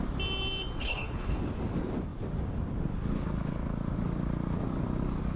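KTM motorcycle engine running at road speed with wind noise across the microphone. About half a second in, a short high-pitched tone sounds, followed by a shorter falling one.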